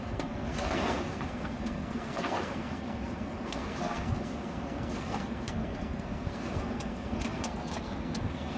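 Small stick campfire crackling with scattered sharp pops, more of them near the end, while sticks are shifted and pushed into the stone fire ring, over a steady low rush of background noise.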